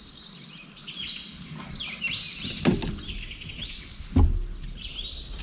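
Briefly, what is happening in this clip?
Knocks, thumps and shuffling from an angler moving about and handling gear in a plastic Hobie fishing kayak, a few loud knocks standing out.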